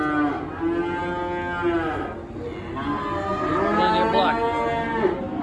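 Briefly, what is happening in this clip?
Penned calves bawling: several long, drawn-out moos in a row, some overlapping.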